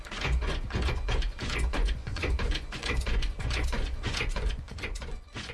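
Hydraulic floor jack being pumped by its handle, metal clicking and rattling with a low clunk at each stroke, repeating about every second and dying away near the end.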